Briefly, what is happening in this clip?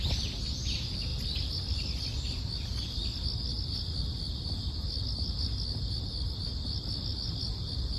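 Steady chorus of singing insects, a continuous high, finely pulsing trill, over a low background rumble.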